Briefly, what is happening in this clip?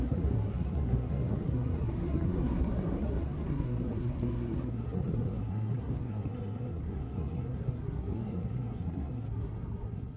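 Wind rush and engine of a Kawasaki ZZR1200's inline-four at road speed.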